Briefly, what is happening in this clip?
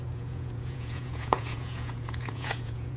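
Paper sticker sheets and planner pages being handled.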